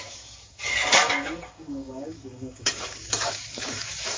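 Onion, ginger and garlic masala frying in oil in a steel kadhai while a spatula stirs and scrapes it against the metal, with a few sharp clicks of spatula on pan. The sizzle grows steadier and louder from about three seconds in as the masala is turned over.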